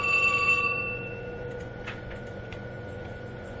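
A single bell-like chime: several high tones ring out together and fade away over about a second and a half, over a faint steady background whine.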